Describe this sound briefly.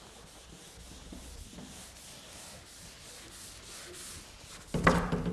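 A hand-held eraser rubbed back and forth across a chalkboard, wiping off chalk writing.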